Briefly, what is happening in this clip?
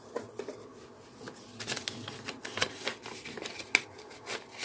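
Crinkling and rustling of folded polymer banknotes being unfolded by hand, with paper envelopes being handled. It comes in scattered bursts.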